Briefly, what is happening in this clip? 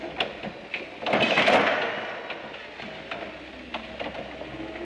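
Forklift being worked, with a thin steady whine and scattered clicks and knocks of its levers and mast.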